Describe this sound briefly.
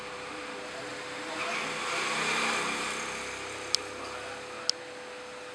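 Automatic wire-forming machine for scaffolding G pins running.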